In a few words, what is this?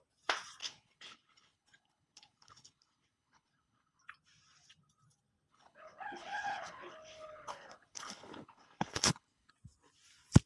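rooster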